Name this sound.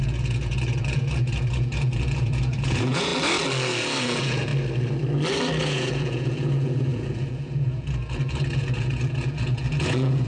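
car engine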